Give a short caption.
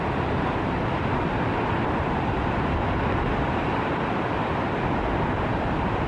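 Steady outdoor background noise, an even rushing hiss.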